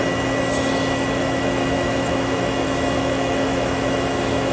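Steady low hum and hiss with a few constant faint tones and no distinct events: background room tone.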